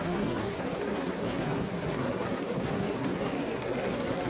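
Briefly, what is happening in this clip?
Firecrackers going off in a dense, continuous crackle of rapid bangs.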